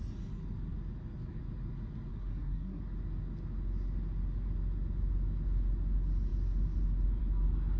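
Low, steady rumble of a train running, heard from inside a passenger coach, growing somewhat louder about halfway through.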